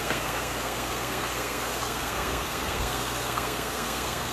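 Steady background noise of a fish room: a constant low machine hum under the hiss of air bubbling through aerated vats and tanks.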